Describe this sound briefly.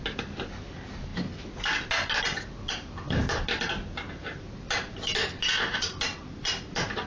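Hand tools and metal engine parts clinking and clicking in irregular bursts of small sharp knocks, some briefly ringing, with a few duller thuds, as the muffler and heat shield are worked off a small snowmobile engine during teardown.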